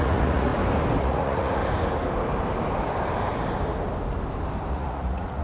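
Steady rushing street noise of passing traffic, slowly fading.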